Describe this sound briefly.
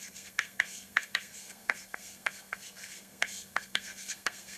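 Chalk tapping and scratching on a chalkboard as words are written in cursive, a quick irregular run of sharp taps. A faint steady low hum lies underneath.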